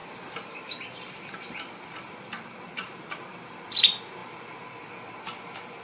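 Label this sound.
canary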